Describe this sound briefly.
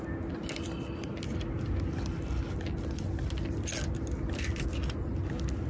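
Baitcasting reel being cranked on a lure retrieve, its gears giving off scattered small clicks and ticks.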